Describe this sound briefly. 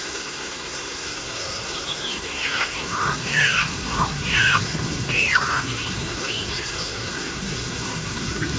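Bush ambience: bursts of bird calls, short sweeping notes, come in three groups.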